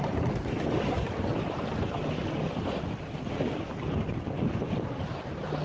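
Wind buffeting the microphone and choppy water splashing against the hull of a 19-foot O'Day Mariner sailboat under sail, a steady rushing noise that rises and falls with the gusts and the chop.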